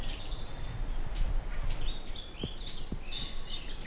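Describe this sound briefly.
Several songbirds chirping and singing in short phrases.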